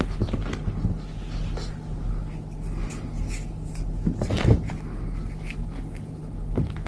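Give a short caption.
Light scuffs, scratches and rustles of a kitten scampering and pouncing on carpet after a dangled feathery toy.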